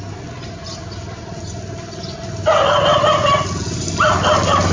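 A dog giving two drawn-out yelping calls, a longer one about three seconds in and a shorter one near the end, over a low steady rumble.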